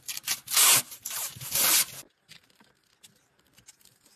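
A sheet-metal coping piece wrapped in plastic film being handled and set in place: two short rasping rubs about a second apart, with small clicks around them.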